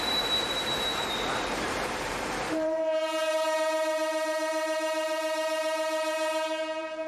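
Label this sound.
train horn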